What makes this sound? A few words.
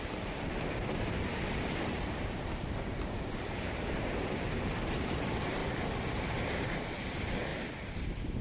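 ocean waves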